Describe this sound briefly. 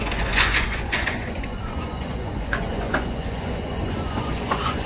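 Aluminium steamer pot set down on a gas burner and its domed lid put on.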